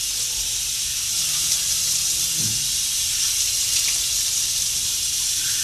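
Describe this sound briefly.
Bathroom sink tap running steadily while face cleanser is rinsed off under it.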